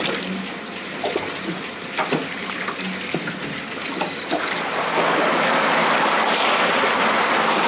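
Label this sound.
boat on water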